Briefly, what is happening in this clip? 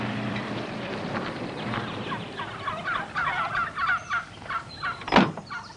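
A flock of domestic white turkeys gobbling, in rapid repeated calls that run on with little pause.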